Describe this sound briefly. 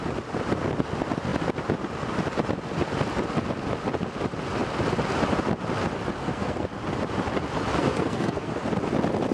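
Steady rush of wind and road noise from a car driving along at speed, with wind buffeting the microphone.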